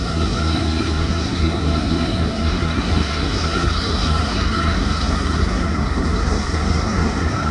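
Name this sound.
diesel locomotive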